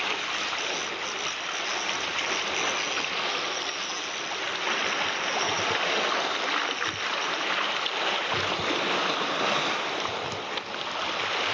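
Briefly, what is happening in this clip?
Steady rushing wash of seawater against shoreline rocks.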